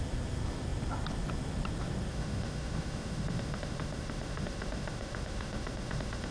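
Small plastic clicking from handling a toy RC plane and its handheld transmitter: a few single clicks, then from about halfway a quick even run of clicks, about eight to ten a second.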